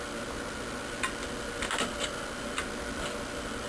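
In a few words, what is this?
metal plates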